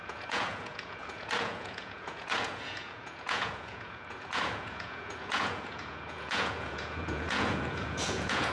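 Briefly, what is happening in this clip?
Automatic wire forming machine running.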